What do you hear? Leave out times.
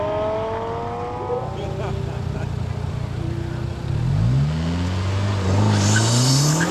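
Open-cockpit car's engine under hard acceleration, heard from on board. Its note climbs and breaks off several times as it shifts up through the gears, with heavy wind rushing over the microphone at top speed.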